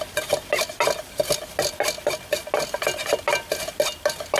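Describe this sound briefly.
A carved wooden stick grinding and tapping fresh mint leaves in a stainless steel cup, the cup ringing at each stroke.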